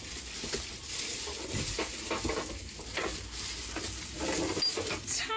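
Clear plastic wrapping rustling and crinkling as a stainless steel gas cooktop is handled and turned over in its packaging, with scattered light knocks. Near the end a steady held note starts.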